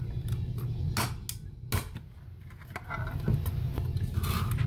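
Handling noise from a shrink-wrapped lithium-ion battery pack being worked loose from a plastic housing: two sharp clicks, about a second and two seconds in, then fainter rubbing, over a low steady hum.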